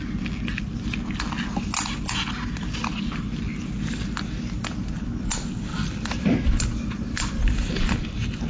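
Lug nut caps being pushed onto a wheel's lug nuts by hand: scattered sharp clicks and small knocks, a few louder than the rest, over a low steady hum.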